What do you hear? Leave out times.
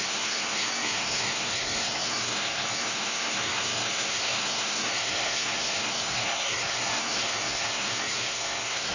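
A 105 A Hypertherm plasma torch on a CNC plasma table cutting mild steel plate: the steady, loud hiss of the plasma arc and its air jet.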